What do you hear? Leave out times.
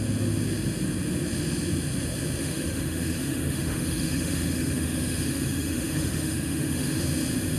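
TIG welding arc burning steadily on stainless steel pipe.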